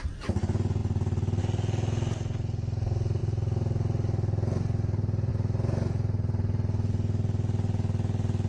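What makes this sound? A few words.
scooter engine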